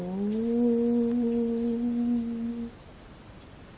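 A woman humming with her lips closed: a low held note that slides up to a higher one about half a second in, held steadily, then stops about three seconds in.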